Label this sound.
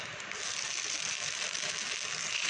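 frying food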